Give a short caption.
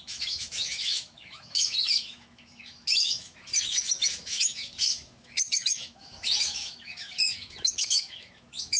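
Peach-faced lovebirds chattering.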